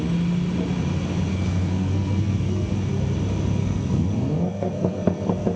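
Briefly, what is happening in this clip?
Diesel pickup truck engines at a drag race.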